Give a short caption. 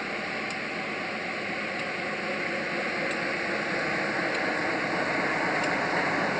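BR Class 45 'Peak' diesel-electric locomotive D123 approaching with a train of coaches.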